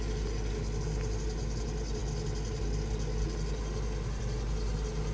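Heavy diesel engine of an XCMG rotary piling rig running steadily while its winch lifts a steel reinforcement cage, a constant low hum with rumble beneath.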